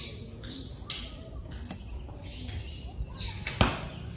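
Birds chirping in short high calls every second or so over a low outdoor rumble, with one sharp click about four seconds in.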